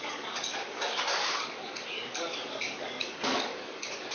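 A metal soup spoon clinking and scraping against a ceramic bowl, several times over, as rice noodle soup is scooped up.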